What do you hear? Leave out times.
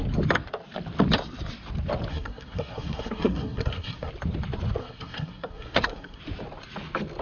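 Water slapping and sloshing against the hull of a small open boat, with irregular knocks and rustling as a gillnet is hauled in over the gunwale.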